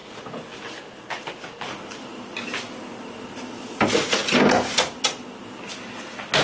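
A freezer being opened and shut: a burst of rustling and knocking about four seconds in as a container goes back inside, then the door closing with a single sharp thump near the end.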